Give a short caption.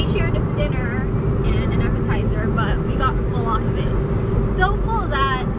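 Steady road and engine noise inside the cabin of a moving car, a constant low rumble with a hum, with people talking over it for most of the time.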